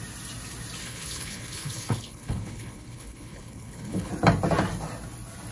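Eggplant omelette patties sizzling in shallow oil in a frying pan, a steady hiss. A silicone spatula knocks and scrapes against the pan a few times, most loudly about two thirds of the way through.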